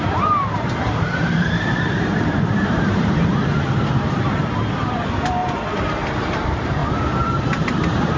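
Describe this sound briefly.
Riders on a spinning Troika ride whooping and shrieking now and then, over a steady rush of ride noise and wind on the microphone.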